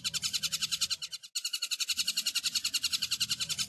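Tengkek buto kingfisher calling in a rapid, harsh chatter of about a dozen notes a second. The chatter breaks off briefly about one and a half seconds in, then starts again.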